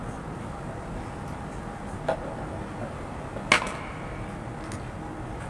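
Two sharp knocks from a YOYO baby stroller's frame being handled and set upright on its wheels, the second one louder and briefly ringing, over a steady background hum.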